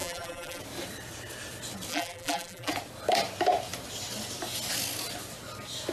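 A wooden craft stick working paint at the edge of a stretched canvas, giving about five quick light knocks in a row between two and four seconds in, over quiet room tone.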